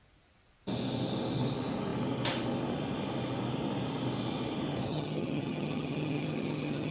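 Handheld gas torch burning with a steady hiss as it heats a layer of beeswax encaustic paint to fuse it to the layer below. The hiss starts abruptly about a second in, and there is one sharp click about two and a half seconds in.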